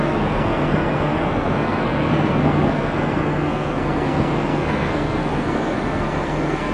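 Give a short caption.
Ship's engine and machinery running with a steady low hum under a constant rushing noise, unchanging throughout.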